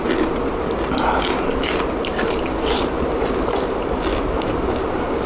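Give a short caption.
Close-up eating sounds: chewing with many small, sharp, irregular mouth clicks and smacks.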